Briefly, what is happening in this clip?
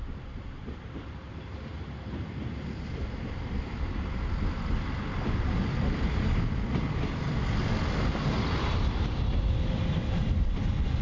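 X 73500 diesel railcars running out of a station, a heavy low rumble mixed with wind on the microphone.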